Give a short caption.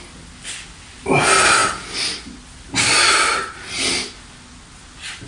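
A man's heavy breathing during a seated core exercise.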